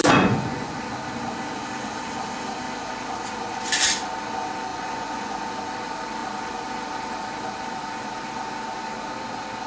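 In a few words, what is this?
printing press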